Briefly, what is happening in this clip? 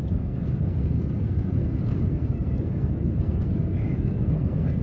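Airbus A320 jet engines heard inside the cabin over the wing: a steady low hum at idle.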